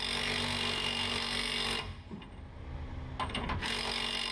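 Makita 18V cordless impact wrench hammering on the pinion nut of the rear differential, in two bursts of about two seconds each, loosening the nut to get the pinion seal out.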